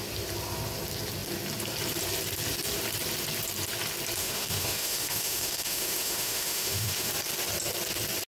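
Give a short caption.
Hot oil sizzling and crackling as breadcrumb-coated potato cheese balls deep-fry, a steady hiss dotted with small pops.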